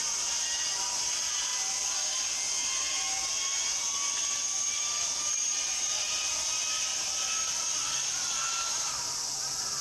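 Rising whine of the Zero fighter's inertia starter spinning up before it engages the Sakae radial engine, the pitch climbing slowly. A steady high-pitched hiss runs underneath, and a low hum joins near the end.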